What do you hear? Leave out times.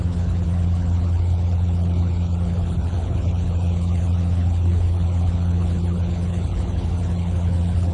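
Steady cabin drone of a twin-turboprop Antonov An-26 in flight: a deep, even engine-and-propeller hum with a slow, regular throb in its upper tones, over a broad rush of air noise.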